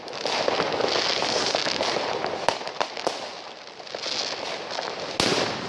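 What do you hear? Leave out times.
Fireworks and firecrackers going off continuously: a dense crackle of many overlapping bangs and pops.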